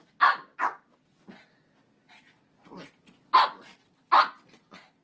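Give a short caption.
Small white dog barking in play, with about six sharp, short barks and a few quieter yaps between them.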